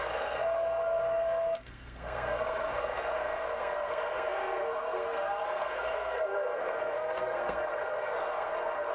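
Galaxy DX-959 CB radio on receive, its speaker giving out static with faint, garbled distant voices: skip coming in on the 11-metre band. A steady whistle-like tone runs through the static, and the sound dips briefly about one and a half seconds in.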